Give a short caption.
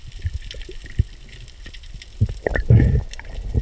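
Underwater sound picked up by a camera in a waterproof housing as a spearfisher swims over a reef: an uneven, muffled low rumble of water movement that swells now and then.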